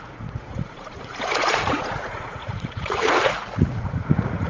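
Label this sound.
waves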